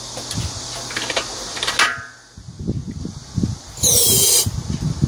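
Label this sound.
recoil starter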